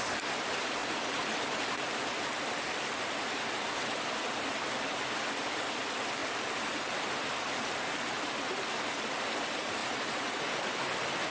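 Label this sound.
stream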